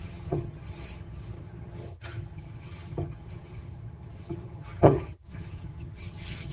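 Rolling pin rolling and pressing bread dough on a floured counter: a soft rubbing over a steady low hum, with a few knocks, the loudest about five seconds in.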